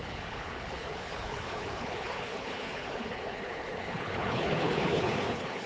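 Sea waves breaking and washing up onto a pebble beach, the surf swelling louder about four and a half seconds in.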